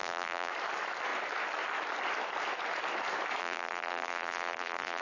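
Audience applauding, many people clapping at a steady level.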